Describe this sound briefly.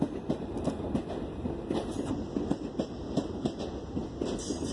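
R32 subway train running on the express track, its wheels clattering over rail joints and switches in a steady stream of clicks. A few short high squeals from the wheels cut through now and then.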